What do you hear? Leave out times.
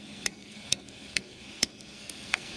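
Hammer and chisel chipping hard rusty concretion off an old cannon.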